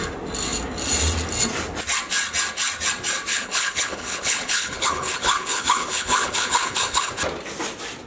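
Hacksaw cutting through a round steel bar clamped in a vise, in steady back-and-forth strokes, about two a second, with a faint metallic ring. The sawing stops shortly before the end.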